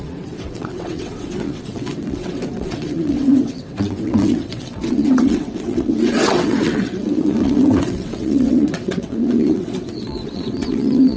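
Caged fancy pigeons cooing, low coos repeating again and again and overlapping. A short sharp noise cuts in a little past halfway.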